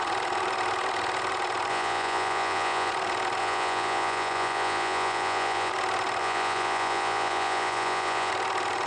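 8mm film projector running: a steady mechanical whir with a fast, even clatter of the film-advance mechanism, unchanging throughout.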